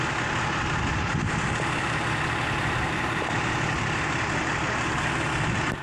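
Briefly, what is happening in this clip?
Fire truck's diesel engine idling with a steady, continuous rumble.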